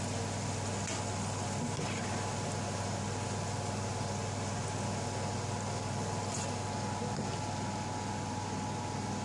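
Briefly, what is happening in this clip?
Potato chips deep-frying in a pan of hot oil, a steady sizzle over a constant hum, with scattered sharp clicks and knocks of a metal spoon against the pan and steel colander.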